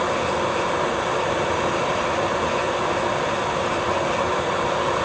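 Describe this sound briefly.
Electric nail drill (e-file) running steadily as its bit grinds gel off a fingernail, a constant whine over a gritty hiss.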